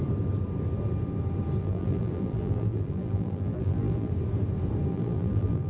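Cabin noise of an Embraer E195 jet during the climb after takeoff: the steady low rumble of its GE CF34-10E turbofan engines and rushing airflow, with a faint steady whine above it, heard from inside the passenger cabin.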